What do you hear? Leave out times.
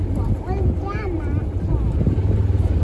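Cattle lowing as working dogs move the mob, over a steady low rumble.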